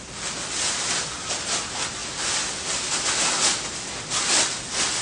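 Clear plastic packaging bag crinkling and rustling in uneven handfuls as a vacuum handle assembly is handled and unwrapped.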